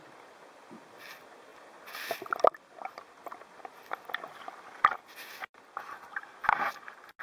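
Water splashing and sloshing close to the microphone at the waterline, with irregular sharp clicks and knocks from about two seconds in.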